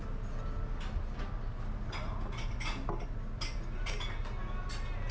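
Restaurant dining-room noise: a steady low hum with scattered sharp clinks of drinking glasses and dishes, including water glasses being moved about on a wooden table.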